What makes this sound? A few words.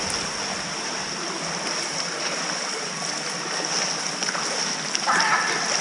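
swimming splashes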